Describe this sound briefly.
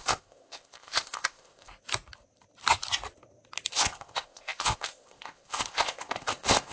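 Thin clear plastic mould tray crinkling and crackling as it is flexed by hand and soft clay pieces are pulled out of its cells. The crackles come irregularly and closely spaced.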